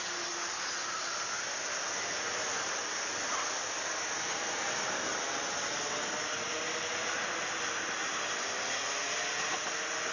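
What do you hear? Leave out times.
A pack of racing karts' two-stroke engines buzzing around the circuit. Many engines overlap, their pitches rising and falling as the drivers accelerate and lift through the corners.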